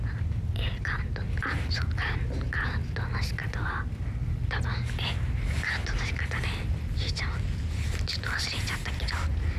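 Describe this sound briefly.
A woman whispering and talking softly, with scattered light clicks and rustles over a steady low hum.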